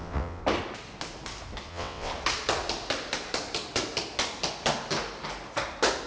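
Running footsteps, a quick even patter of several footfalls a second, growing louder about two and a half seconds in.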